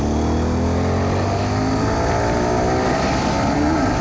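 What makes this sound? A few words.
motorcycle engine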